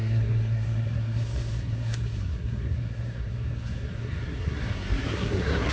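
A distant engine drones low and steady, easing off a little through the middle and swelling slightly again near the end.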